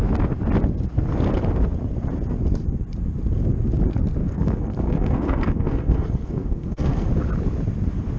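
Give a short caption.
Wind buffeting the microphone of a camera riding on a moving bicycle, a steady low rumble, with scattered brief clicks and rattles.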